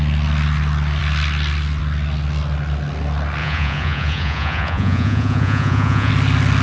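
Light aircraft piston engine and propeller running at low, steady power. About five seconds in, the sound suddenly gets louder and a little higher in pitch.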